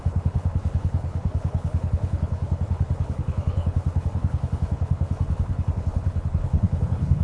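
Dirt bike engine idling: a steady, rapid low pulsing.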